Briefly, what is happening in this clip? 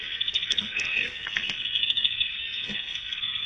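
A steady chorus of frogs and insects, a continuous high trilling with short chirps and scattered clicks over it.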